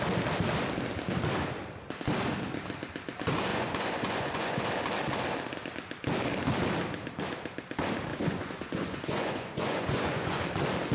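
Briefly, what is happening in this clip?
Continuous blank gunfire from rifles and machine guns: rapid, overlapping shots and fast bursts with hardly a pause.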